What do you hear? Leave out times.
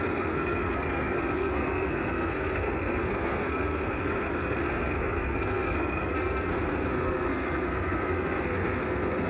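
Steady rush of wind and road noise picked up by an action camera on a road bike riding at about 34 to 42 km/h on smooth track asphalt.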